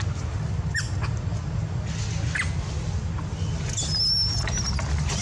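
Baby macaque crying in short, high-pitched squeaks, with a longer thin squeal about three and a half seconds in, over a steady low background rumble.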